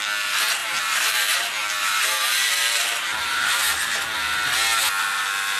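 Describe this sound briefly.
Corded electric hair clipper running with a steady buzz as it shaves the side and back of a head.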